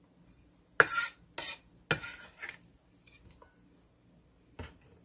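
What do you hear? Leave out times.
Chef's knife chopping green onion on a wooden cutting board.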